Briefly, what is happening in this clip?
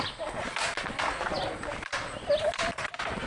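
Distant voices of people talking, with scattered sharp clicks and knocks throughout.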